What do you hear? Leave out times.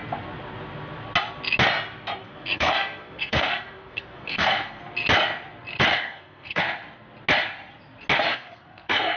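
Hammer striking a chisel held against the edge of a steel sheet plate on a wooden block, bending the edge over.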